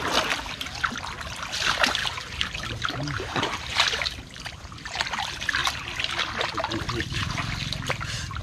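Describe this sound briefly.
Footsteps splashing and squelching through shallow water and soft mud, an irregular run of wet splashes and sucking steps.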